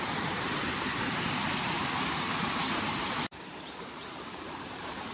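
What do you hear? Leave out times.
Rocky hillside stream rushing and splashing over boulders: a steady rush of water.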